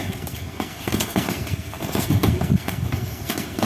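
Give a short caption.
Irregular light taps and scuffs from several boxers' footwork on paving and their padded gloves meeting as they trade counter punches.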